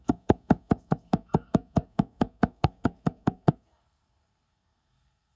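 Kitchen knife chopping garlic on a wooden cutting board: a fast, even run of about twenty knocks, about five a second, that stops about three seconds in.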